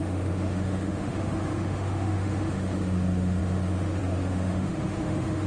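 Kubota DC70 rice combine harvester's diesel engine running steadily with a low, even hum, working hard as the machine struggles to climb over a high field bank.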